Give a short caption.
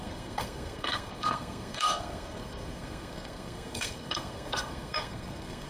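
Wrench clinking on the forcing bolt of a pilot bearing puller: scattered sharp metal clicks with brief ringing as the bolt is turned in short strokes, drawing a clutch pilot bearing out of the crankshaft.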